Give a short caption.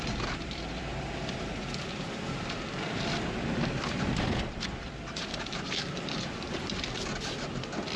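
Cabin noise of a small car driving slowly over a rough dirt track: a steady low rumble with frequent knocks and rattles as the wheels go over bumps, and a few sharper thumps.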